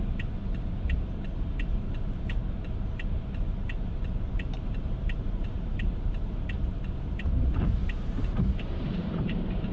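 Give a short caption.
Car driving in the rain: steady low engine and road rumble.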